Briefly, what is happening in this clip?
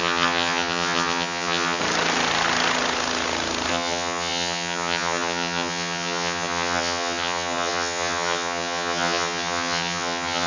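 Northrop Grumman MQ-8C Fire Scout unmanned helicopter, with its turboshaft engine and rotor, running steadily through lift-off and hover. It makes a steady, even hum of rotor tones over a rushing noise.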